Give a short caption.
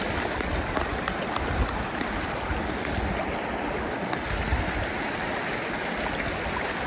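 Shallow spring creek running steadily over rocks and gravel.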